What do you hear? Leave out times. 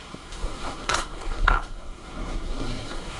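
Small hard objects clicking and clinking as they are handled and moved about by hand, a handful of separate sharp clicks.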